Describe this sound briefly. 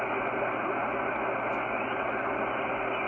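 HF transceiver receiving static: a steady hiss from its speaker, cut off above the voice band, with a few faint wavering whistles.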